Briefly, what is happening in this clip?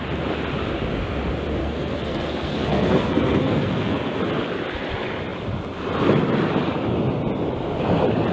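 Sea waves breaking and washing over a boulder shore close by.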